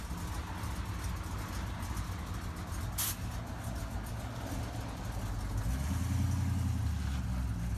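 OBS Chevrolet pickup's engine running at idle with a low rumble, then getting louder at about six seconds in as the truck pulls away. Two brief sharp clicks, one at the very start and one about three seconds in.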